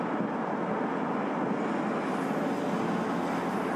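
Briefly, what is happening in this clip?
Steady road and wind noise of a car driving at speed: an even rushing sound at a constant level, with no engine note standing out.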